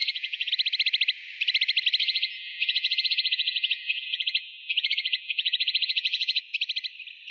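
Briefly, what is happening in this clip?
White-winged snowfinch calling.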